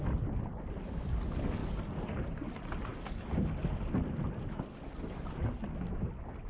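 Wind buffeting the microphone with a low, uneven rumble, mixed with waves slapping against the hull of a small boat on open sea.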